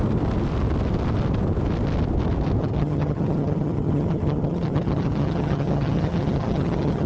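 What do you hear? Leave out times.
Heavy wind noise buffeting the microphone, a loud steady rush, with a motorcycle engine running underneath it, typical of riding at speed on a Kawasaki Ninja ZX-10R.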